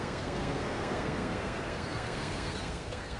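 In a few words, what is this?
ambient noise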